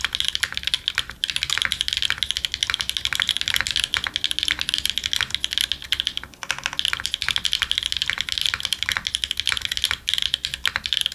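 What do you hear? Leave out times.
Rapid, continuous typing on a custom 60% mechanical keyboard with lubed Novelkeys Nolives linear switches in an aluminium plate and GMK keycaps: a dense stream of sharp key strokes.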